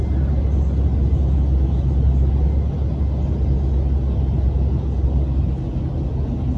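Steady low outdoor background rumble, with a few faint high chirps in the first few seconds.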